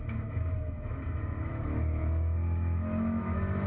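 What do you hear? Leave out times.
Racing car engine heard from inside the cockpit at race speed, its pitch climbing through the gears with short breaks at each gear change and falling away several times as it slows.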